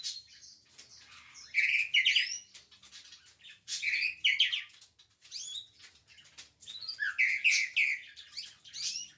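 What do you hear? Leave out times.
Tropical mockingbird singing.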